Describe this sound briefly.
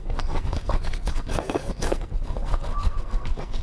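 Close-miked eating of spicy noodle soup: noodles slurped in several louder swells, with many small wet chewing and mouth clicks between them.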